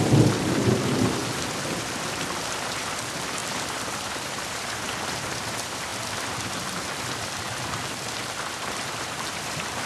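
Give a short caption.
Steady hiss of rain.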